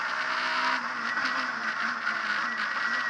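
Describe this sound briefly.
Abarth Punto S2000 rally car's 2.0-litre four-cylinder engine, heard from inside the cabin, revving hard and climbing through the gears.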